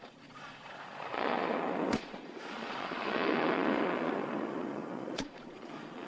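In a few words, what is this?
fireworks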